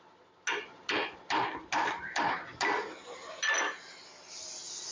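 About seven hammer blows on a steel steering knuckle, roughly two a second with a longer pause before the last, each a sharp metallic knock with a short ring. The knuckle is being tapped back into line on the axle end so the king pin can be driven in. A steady hiss starts near the end.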